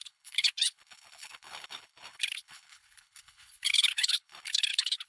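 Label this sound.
welding torch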